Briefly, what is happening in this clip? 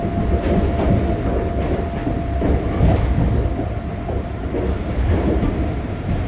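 Cabin running noise of a retrofitted resistance-control Korail Line 1 electric train under way: a steady low rumble of wheels on rail with scattered clacks over the rail joints.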